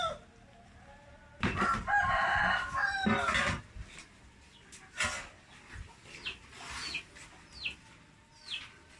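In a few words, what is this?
rooster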